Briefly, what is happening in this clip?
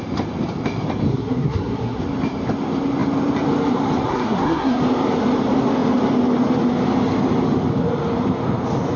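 Train running through a station, its wheels clattering over the rail joints in a continuous rapid rhythm.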